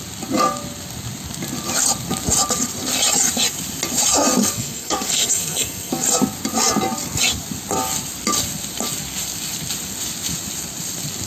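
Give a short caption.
A metal spatula scraping and turning mutton liver pieces in a kadai, in quick repeated strokes over a steady sizzle of hot oil. The liver is at the final dry-fry (bhuna) stage, well browned.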